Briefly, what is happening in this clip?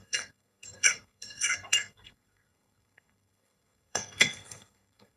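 Metal fork clinking and scraping against a plate.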